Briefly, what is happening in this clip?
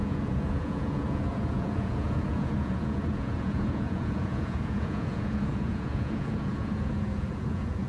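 BMW E36 328i race car's straight-six engine heard from inside the cabin at high speed, running hard along the straight over road noise.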